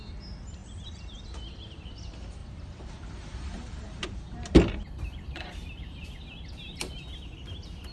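Small birds chirping again and again over a steady low background rumble, with one loud thump about four seconds in and a few light clicks around it.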